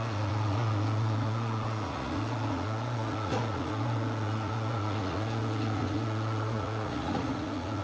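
Heavy diesel construction machinery, a dump truck and excavator, running with a steady low hum while the truck pulls away. A few faint knocks sound over it.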